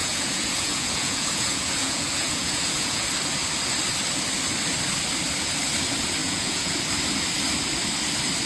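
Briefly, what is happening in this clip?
Waterfall pouring over rock into a pool.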